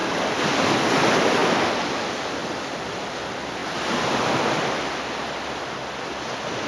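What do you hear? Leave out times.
Ocean surf breaking on a sandy beach.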